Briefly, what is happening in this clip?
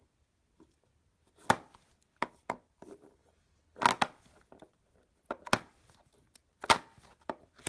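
Hard clear-plastic Apple EarPods case handled and turned over in the hands, giving about a dozen sharp plastic clicks and cracks at irregular intervals, some in quick pairs.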